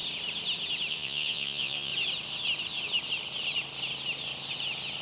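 A flock of young poultry chicks peeping continuously, many short high falling chirps overlapping, with a low steady hum underneath.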